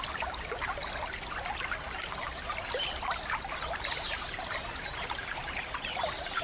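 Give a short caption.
Running water trickling steadily.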